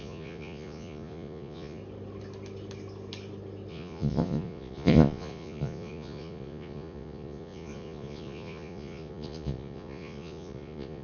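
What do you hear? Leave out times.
Small knocks and clicks of thin plywood model parts being handled and pressed together.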